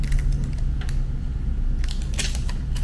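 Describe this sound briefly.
Scattered small clicks and snips from hand work on a red wire lead and its terminal, over a steady low hum.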